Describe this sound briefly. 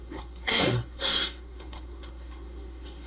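A man drinking rice-noodle soup broth straight from the bowl: faint sipping.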